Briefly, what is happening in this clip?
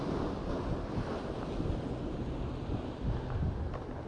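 Surf breaking and washing over jetty rocks, with wind buffeting the microphone.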